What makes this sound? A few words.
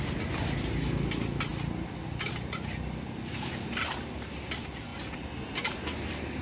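wok stir-frying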